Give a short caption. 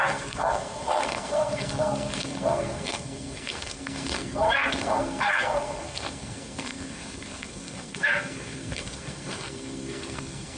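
Rabbit-hunting dogs baying on a swamp rabbit's trail.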